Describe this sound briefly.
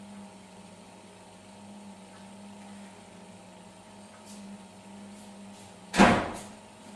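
Steady low hum.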